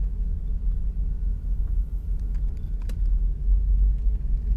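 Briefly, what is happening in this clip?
Steady low rumble of a car driving slowly, engine and road noise heard from inside the cab, with a few faint clicks.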